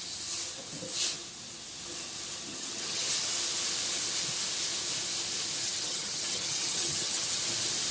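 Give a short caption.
Centrifugal-discharge bucket elevator starting up and running: a steady hiss of granular product being carried by the buckets and pouring through the head and spouts.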